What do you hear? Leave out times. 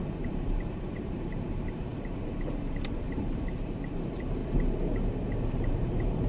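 Car interior noise while driving: a steady low rumble from the engine and road.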